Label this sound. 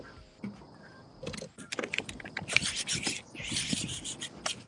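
kayak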